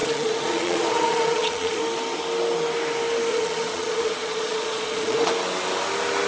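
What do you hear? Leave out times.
Upright vacuum cleaner running steadily on a rug.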